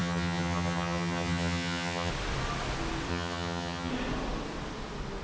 Zürich West, Schweiz - Bahnhof Hardbrücke, Gleis 2
Bahnhof Hardbrücke, Zürich, Gleis 2